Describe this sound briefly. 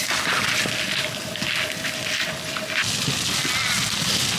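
Wood campfire crackling.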